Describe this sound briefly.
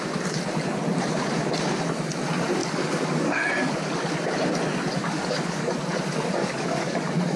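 Sea water washing and splashing steadily.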